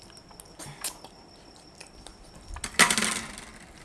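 Mouth sounds of eating ripe mango by hand: faint wet clicks and chewing, then one sudden loud wet slurp about three seconds in.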